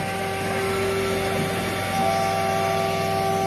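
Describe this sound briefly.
CNC router spindle running at speed with a steady whine, the bit cutting out a sign's letters.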